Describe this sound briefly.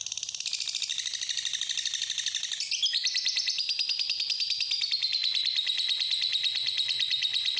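Lovebird calls: a series of short, shrill, separate chirps with silent gaps between them.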